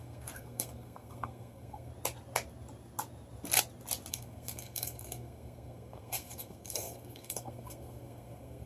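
Small plastic toys and packaging being handled: scattered, irregular light clicks and taps, a dozen or so, over a faint steady low hum.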